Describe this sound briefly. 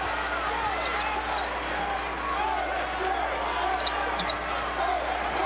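A basketball being dribbled on a hardwood court, with frequent short sneaker squeaks, over a steady background of arena crowd noise.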